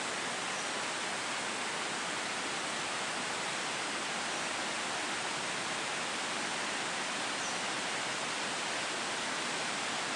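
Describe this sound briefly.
Steady rush of running water.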